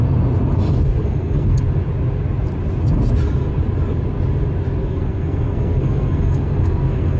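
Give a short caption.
Steady low road and engine rumble inside a car cabin driving along a highway, with a few faint clicks.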